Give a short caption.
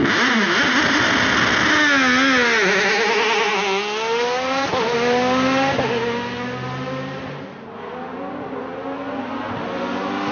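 Alfa Romeo 155 V6 TI race car's V6 engine revving hard under acceleration, its pitch climbing with each gear and dropping at each change, again and again.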